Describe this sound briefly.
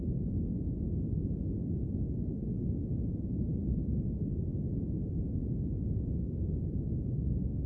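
Steady, muffled white noise, filtered so that nearly all of it sits low and the top end is cut away, heard as an even, deep hush that does not change.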